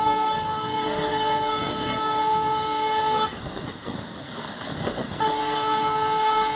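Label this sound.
train horn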